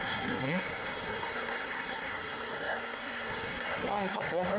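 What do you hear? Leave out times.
Mahindra Bolero SUV engine revving in repeated surges.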